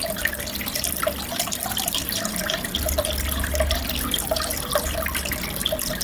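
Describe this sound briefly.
Aquarium water trickling and bubbling steadily, with a constant patter of tiny pops and splashes.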